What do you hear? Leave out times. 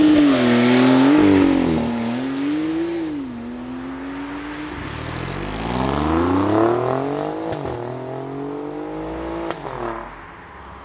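Alfa Romeo Giulia Quadrifoglio's 2.9-litre twin-turbo V6 accelerating hard in several separate runs, the revs climbing and dropping back at each gear change, with a few sharp cracks.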